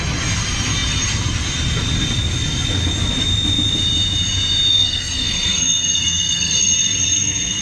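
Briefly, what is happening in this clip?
Double-stack container well cars rolling past with a steady low rumble, their steel wheels squealing against the rail from wheel-on-rail friction.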